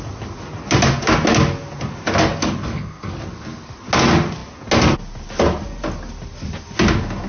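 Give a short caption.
A string of short knocks and rubs from a cloth and gloved hands wiping a countertop beside a stainless steel sink.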